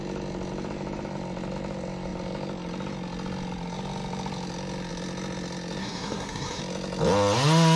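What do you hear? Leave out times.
Petrol chainsaw alternating between idle and full throttle.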